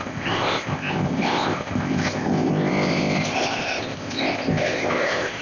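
Traxxas Maxx RC monster truck's brushless electric motor whining in short rising sweeps as it is driven hard over gravel, with tyre and gravel noise; loudest about two and a half seconds in.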